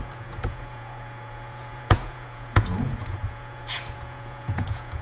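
Scattered keystrokes on a computer keyboard: a few sharp clacks with pauses between them, the sharpest about two seconds in, over a steady low hum.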